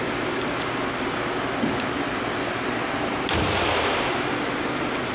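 2012 Mercedes-Benz E350's V6 engine idling steadily with the hood open, then a single loud slam about three and a half seconds in as the hood is shut.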